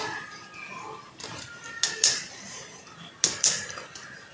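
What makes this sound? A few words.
light button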